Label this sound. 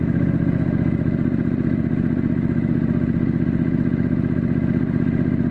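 motorcycle engine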